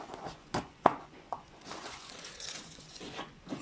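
Paper rustling and crinkling as the printed release paper on a diamond painting canvas is handled and its corner lifted. Three sharp clicks come between a half and one and a half seconds in, the middle one the loudest.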